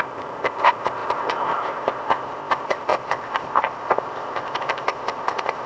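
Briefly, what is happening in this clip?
Carving knife taking small paring cuts on the handle of a dry olivewood spoon.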